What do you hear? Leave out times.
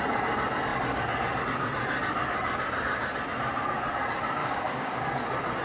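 Lionel model trains running on the layout's track: a steady rumble of wheels rolling on the rails.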